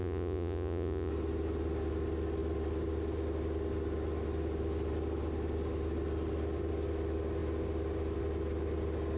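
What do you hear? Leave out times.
Ursus tractor's diesel engine running steadily at working revs, heard from inside its cab.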